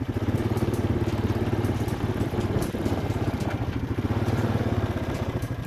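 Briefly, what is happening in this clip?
Small vehicle engine running steadily at low speed, a low, even putter with some light rattling.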